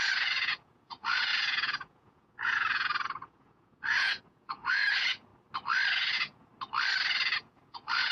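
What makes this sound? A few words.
vulture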